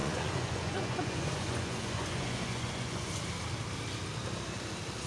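Steady roadside traffic noise: motorbike engines running close by, an even low rumble.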